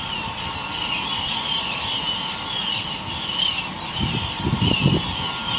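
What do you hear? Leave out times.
Harbour ambience at night.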